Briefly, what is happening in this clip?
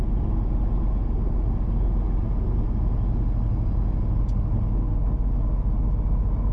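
Semi truck driving at highway speed, heard from inside the cab: a steady, loud low drone of engine and tyres on the road.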